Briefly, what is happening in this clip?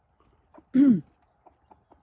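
Domestic chickens in their run.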